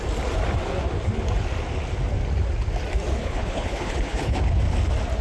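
Small sea waves lapping and washing against the rocky, concrete shoreline in a steady wash of water noise, with wind buffeting the microphone as a low rumble.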